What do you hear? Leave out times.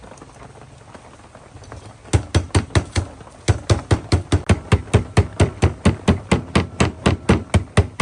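Cleaver chopping on a wooden chopping board.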